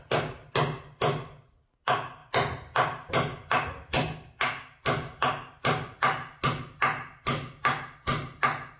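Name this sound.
hammer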